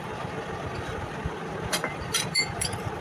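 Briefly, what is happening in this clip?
Steady low background hum.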